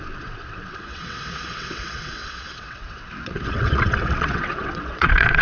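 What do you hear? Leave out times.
A scuba diver breathing underwater through a regulator.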